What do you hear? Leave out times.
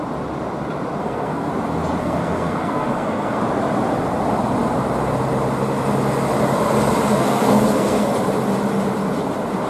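Decorated diesel trucks driving past in city traffic, their engines running under load with a low, steady engine note. Among them is a truck with a split exhaust manifold (mani-wari), which makes its exhaust louder and more forceful.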